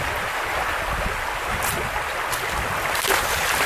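Shallow river water rushing steadily around a wading angler, with uneven wind rumble on the microphone. A brief sharp splash about three seconds in.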